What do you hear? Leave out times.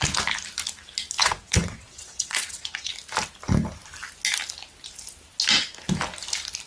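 Hands squeezing and stretching wet, foamy slime: irregular squelches and short wet pops and clicks, bunched at times and with brief pauses between them.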